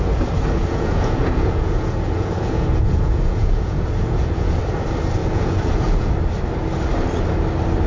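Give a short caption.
Hitachi 470 demolition excavator running, its diesel engine and hydraulics droning steadily, with scattered clanks and crunches of concrete rubble as it works.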